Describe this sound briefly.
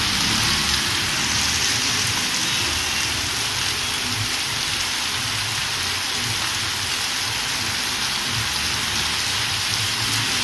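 Heavy rain falling steadily on a paved street, with a low rumble underneath.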